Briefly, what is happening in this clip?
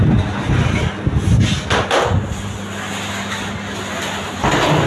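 Bakery machinery humming steadily.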